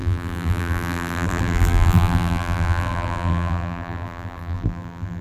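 A vehicle passing on the street: a rushing noise that swells to a peak about two seconds in and fades away, over a steady low rumble.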